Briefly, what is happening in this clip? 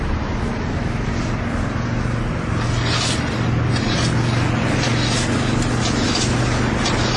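Twin propeller engines of a seaplane droning steadily and growing louder as the plane bears down across the water.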